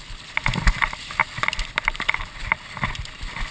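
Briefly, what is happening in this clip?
Mountain bike jolting over a rough forest trail: an irregular run of knocks and rattles.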